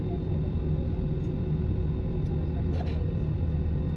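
Steady low rumble of a jet airliner's engines heard inside the cabin during ground taxi, with a thin steady whine on top.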